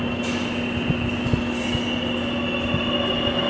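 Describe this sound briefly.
Subway station ambience.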